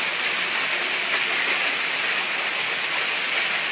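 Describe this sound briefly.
Hail pouring in a steady stream off a roof edge where the gutter is clogged with hail, landing on a pile of hailstones: an even, unbroken hiss.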